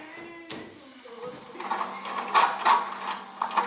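A thump about a second in as a performer falls onto a wooden stage floor, followed by a person's voice in several loud, wavering bursts over a held low note.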